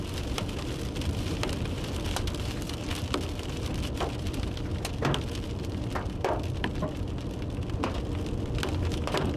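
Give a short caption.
Raindrops striking the windshield and body of a moving car, heard from inside the cabin as many sharp ticks over steady road and engine noise.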